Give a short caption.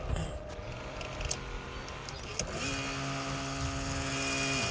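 Electro-hydraulic pumps of two Power-Pole shallow-water anchors running as the poles swing.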